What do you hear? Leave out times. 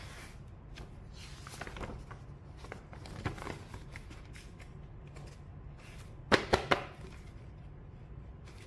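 Handling noises from a hard-shell keyboard carrying case: scattered rustles, taps and clicks.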